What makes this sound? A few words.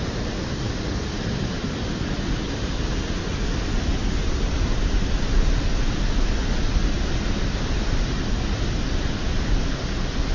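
waterfall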